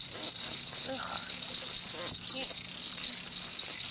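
Night insects, such as crickets, chirping in a steady high-pitched pulsing chorus.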